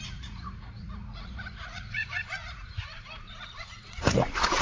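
Birds chirping and calling over a low steady hum. About four seconds in, a loud splash as a released Murray cod kicks away from the side of the kayak.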